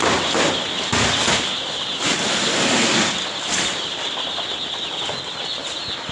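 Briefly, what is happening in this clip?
A shed full of chicks peeping continuously in a high chorus.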